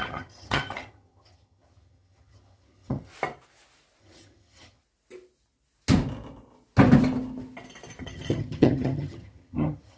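Hard knocks and clattering of metal tools working under the front of a car, coming in bursts. The busiest stretch comes in the second half, where one strike leaves a short low ring.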